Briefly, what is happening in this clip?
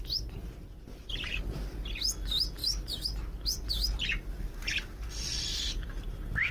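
Young budgerigar chirping: quick runs of about four short, rising high chirps, repeated several times, with a few soft hissy rustles between them.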